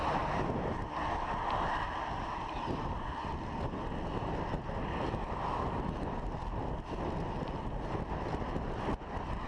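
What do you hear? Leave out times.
Wind buffeting the microphone of a chest-mounted action camera on a moving bicycle: a steady rushing noise with a deep rumble, rising and falling slightly in gusts.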